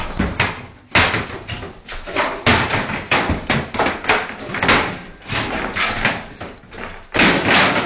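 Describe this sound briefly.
Repeated loud bangs and crashes of wood as a wall-mounted kitchen cabinet is struck and torn from the wall.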